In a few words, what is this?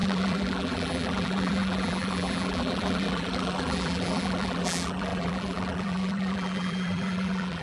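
concrete pump truck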